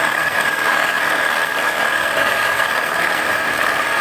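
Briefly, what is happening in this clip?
Electric jigsaw running continuously while cutting through a thick wooden plank, a steady high motor whine with the blade's rasp; the pitch wavers briefly a couple of times as the load on the blade changes.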